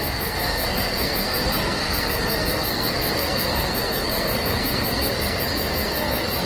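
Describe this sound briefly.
Steady chorus of crickets and other insects, with a fast, even high-pitched pulsing over constant buzzing tones.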